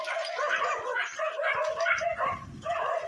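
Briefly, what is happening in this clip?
Several street dogs barking and yelping over one another in a fight.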